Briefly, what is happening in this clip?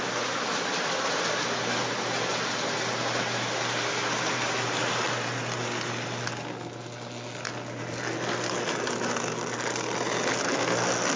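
Three-rail model train running on its track: a model diesel locomotive pulling model passenger cars, with a steady rattle of wheels on rail and a constant low hum. The sound rises and falls as the train circles, grows louder as it comes close.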